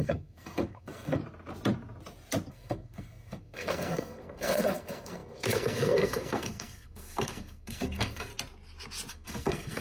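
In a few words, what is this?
plastic packaging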